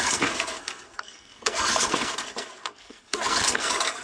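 Gas walk-behind lawn mower with three loud surges about every second and a half, each starting suddenly and fading away over about a second.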